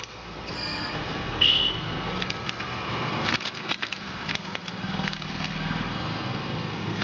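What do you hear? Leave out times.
Clear plastic bag crinkling as it is handled, a dense run of small crackles, over a steady low drone.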